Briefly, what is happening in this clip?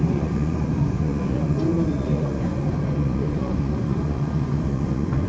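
Seoul Subway Line 7 train heard from inside the car as it runs into a station and slows: a steady low rumble of wheels on rail and running gear.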